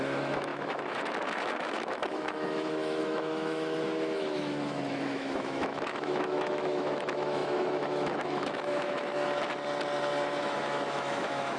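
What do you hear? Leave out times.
A circa-1983 Evinrude 60 hp two-stroke outboard running at full throttle, its engine note rising and falling in pitch several times, over the rush of the wake.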